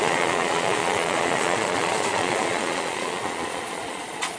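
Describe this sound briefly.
Indian Railways electric multiple unit (EMU) local train approaching and running past close by.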